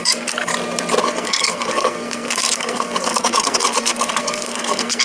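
Steel strap being rolled through a homemade vise-mounted ring roller made from timing-belt tensioner pulleys, giving irregular light metal-on-metal clicks and ticks, with a faint steady hum beneath.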